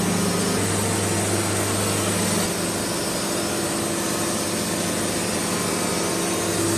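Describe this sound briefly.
Wood-Mizer band sawmill running, its band blade cutting through a cherry log over the steady drone of the mill's motor.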